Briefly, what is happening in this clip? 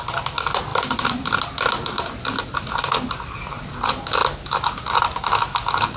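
Fast tapping of long fingernails on a hard plastic eyeshadow palette case: a dense, uneven run of light plastic clicks.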